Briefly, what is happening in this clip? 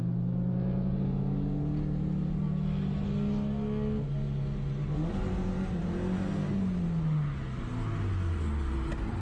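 Toyota KE70 Corolla's 7A-GE four-cylinder engine heard from inside the cabin, revving up and down again and again as it is driven hard on track.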